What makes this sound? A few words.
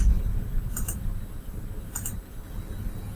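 computer mouse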